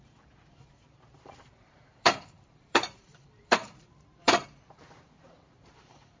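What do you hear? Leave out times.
Sledgehammer striking stone and concrete rubble: about ten sharp blows in uneven groups with short pauses between, a few of them ringing briefly.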